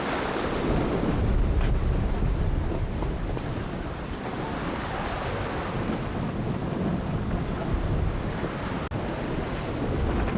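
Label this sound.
waves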